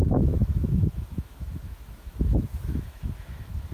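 Wind buffeting a phone's microphone outdoors: an uneven low rumble in gusts, strongest in the first second and again about two and a half seconds in.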